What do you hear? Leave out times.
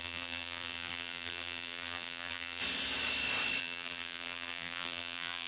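Pressure washer jet spraying water over a Baja 5b RC buggy's chassis: a loud, steady hiss with a steady hum underneath.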